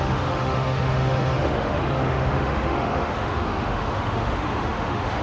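Steady road traffic noise with a low engine hum, cutting in abruptly about a third of half a second in.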